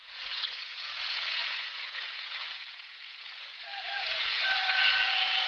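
Chicken wings sizzling in hot oil in a nonstick frying pan, starting suddenly and growing louder again about four seconds in.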